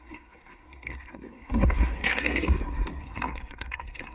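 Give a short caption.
Rushing surf and water noise around a small motorboat in breaking waves.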